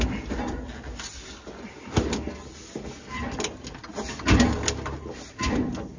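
A handful of irregular knocks and thumps from things being handled and set down, the loudest a little past halfway.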